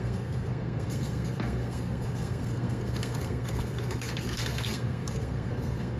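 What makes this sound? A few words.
clicks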